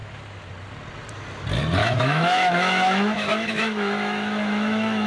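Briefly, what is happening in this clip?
Suzuki SJ (Samurai) 4x4's engine pulling through deep mud: a low steady note.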